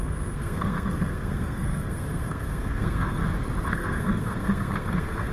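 Wind on the microphone and the steady rumble of bicycle tyres on a tarmac path while riding.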